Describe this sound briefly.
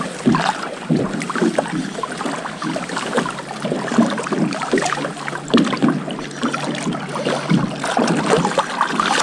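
Small waves lapping and light wind on the microphone, with many small scattered clicks and knocks.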